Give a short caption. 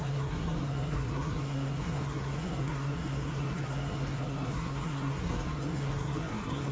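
Helicopter running, a steady drone of rotor and engine: one strong low hum over an even rumble, unchanging throughout.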